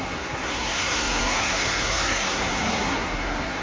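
A person breathing audibly: one long, hissing breath swells in about half a second in and fades near the end, over a steady background hiss.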